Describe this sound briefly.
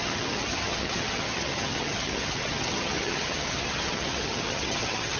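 Heavy rain pouring down steadily.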